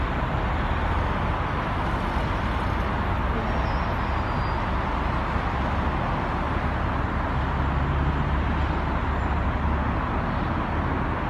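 Road traffic on a multi-lane road: a steady wash of tyre and engine noise from passing cars and a bus, with a low rumble underneath.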